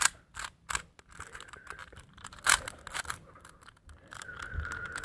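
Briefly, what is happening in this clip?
Plastic Rubik's cube being twisted by hand close to the microphone.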